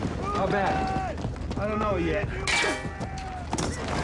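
Battle scene from a war drama's soundtrack: men's raised voices, then one loud blast a little before the three-second mark with a brief ring after it, and a sharp crack near the end.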